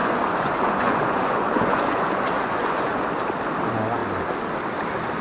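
Steady rushing of floodwater flowing across a submerged path and spilling off its edge into a flooded field.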